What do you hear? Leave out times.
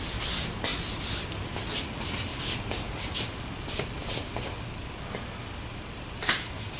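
Stick of charcoal scratching across paper in quick line strokes: runs of short, hissing strokes with a few brief pauses between them.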